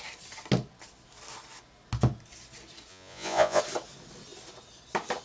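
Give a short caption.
Trading cards and hard plastic card holders being handled and set down on a table: a run of short clicks and knocks.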